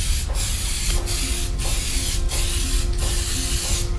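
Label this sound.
spray can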